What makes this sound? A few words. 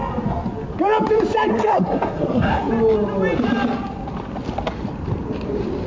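shouting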